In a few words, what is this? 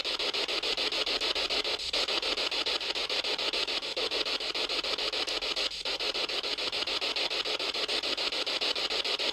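static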